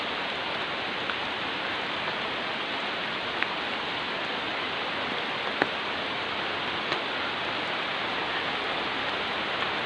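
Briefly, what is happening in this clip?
Heavy rain falling, a steady hiss, with a few brief sharp taps scattered through.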